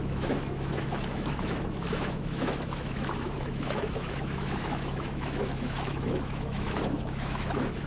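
Small fishing boat's outboard motor running steadily with a constant low hum, while choppy lake water splashes irregularly against the hull.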